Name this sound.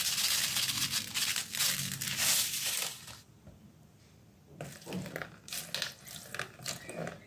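plastic packet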